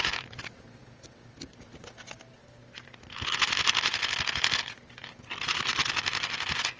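Phillips screwdriver turning small screws out of the metal side mounting holes of a 3.5-inch hard drive, heard as three stretches of rapid fine clicking: one ending about half a second in, then two more about a second and a half apart later on.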